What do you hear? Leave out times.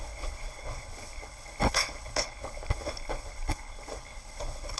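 Plastic display bezel of a ThinkPad T400s laptop being pressed and snapped onto the screen.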